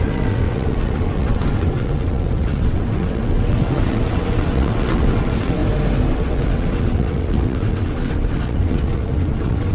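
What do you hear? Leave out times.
Scania OmniLink city bus running along.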